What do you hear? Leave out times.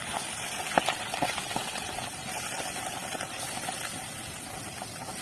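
Masala-coated river fish frying in hot coconut oil in a steel kadai: a steady sizzle with scattered sharp pops, the fish freshly laid into the oil.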